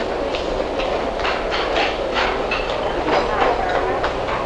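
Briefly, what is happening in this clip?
Busy breakfast-table clatter: rapid, irregular clicks and rustles of dishes, cutlery and a small cardboard cereal box being opened.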